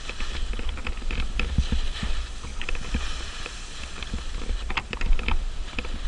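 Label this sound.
skiing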